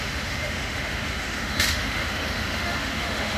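Steady low rumble of idling emergency-vehicle engines, with one short sharp hiss about one and a half seconds in.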